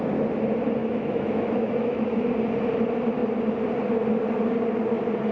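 Running noise of a Tokyu 5000 series subway train in a tunnel, heard from inside the car: a steady rumble of wheels and running gear under an even hum, at constant speed between stations.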